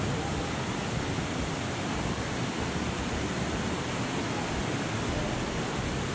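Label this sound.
rushing water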